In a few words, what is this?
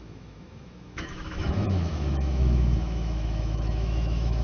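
car engine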